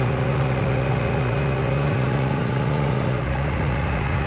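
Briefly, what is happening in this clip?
Triumph Speed Twin 900's parallel-twin engine under way, its pitch climbing as it accelerates.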